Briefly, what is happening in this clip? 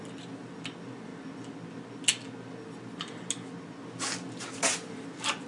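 Scattered light clicks and scrapes of a bicycle brake lever and its cable being handled and fitted on a handlebar.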